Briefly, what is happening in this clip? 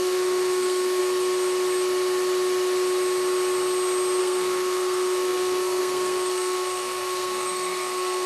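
Shop vacuum running steadily.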